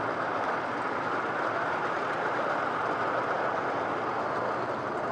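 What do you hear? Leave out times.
Steady rumbling of a 7.5-inch gauge ride-on train's steel wheels rolling along the rails at speed, with a few faint ticks.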